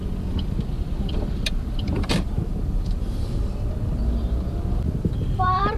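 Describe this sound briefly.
Road and engine noise heard from inside a moving car's cabin: a steady low rumble, with a few sharp clicks and knocks.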